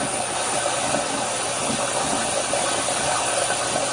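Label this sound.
running water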